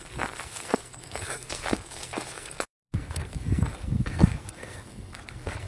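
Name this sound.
footsteps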